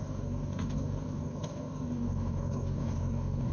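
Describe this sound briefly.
JCB backhoe loader's diesel engine running steadily while the backhoe arm is worked.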